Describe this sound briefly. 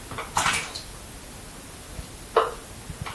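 Ping pong ball and kittens' paws knocking and skittering in a bathtub: irregular light taps and clicks.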